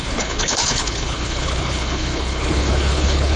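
Road vehicle running: a steady low rumble that grows louder about two and a half seconds in, with a brief clatter about half a second in.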